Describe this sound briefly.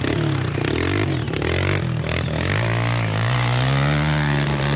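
Dirt bike engines revving and easing off, the pitch rising and falling again and again.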